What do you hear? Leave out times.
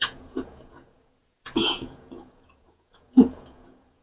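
A person chewing a boiled egg in masala gravy close to the microphone.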